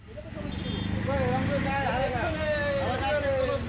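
A group of revellers shouting and chattering excitedly over one another, one voice drawn out in a long call, over a steady low rumble. The sound fades in at the start.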